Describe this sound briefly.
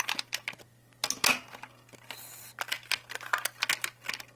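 An irregular run of short, sharp mechanical clicks and clacks.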